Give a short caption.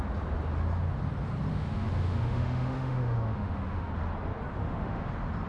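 Steady road traffic on a multi-lane city boulevard.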